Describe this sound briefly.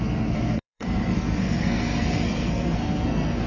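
Car engine and tyre noise heard from inside the cabin while driving at a steady speed, broken by two very short gaps of silence.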